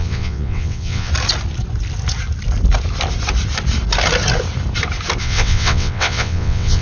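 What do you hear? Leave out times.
Irregular scrapes and knocks over a steady low rumble.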